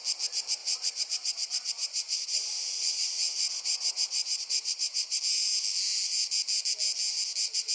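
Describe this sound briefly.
Chorus of summer insects: a loud, steady, high-pitched buzz made of fast, even pulses that go on without a break.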